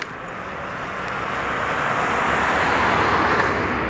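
A car driving past on the street, its rushing tyre and engine noise swelling as it nears, peaking about three seconds in, then easing slightly.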